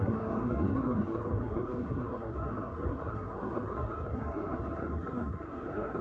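Road and engine noise inside a moving car's cabin: a steady rumble of tyres on asphalt and the engine running at cruising speed.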